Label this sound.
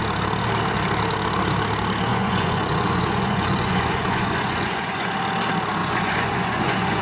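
tractor engine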